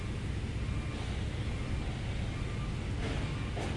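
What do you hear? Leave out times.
Steady low rumble of idling and slow-moving vehicle engines, with a few short knocks.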